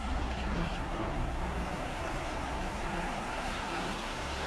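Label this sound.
vehicle engine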